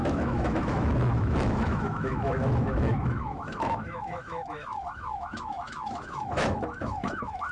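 Police patrol car siren yelping, its pitch swinging up and down about twice a second, over heavy engine and road rumble that eases about three seconds in. A brief loud knock comes about two-thirds through.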